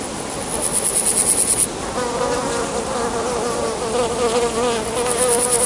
Courpière, France - Summer field with flies
Close to the grass, flies and criquets